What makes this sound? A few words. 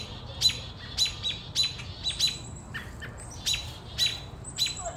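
songbirds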